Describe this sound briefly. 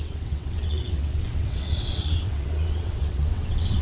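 Outdoor ambience with birds singing.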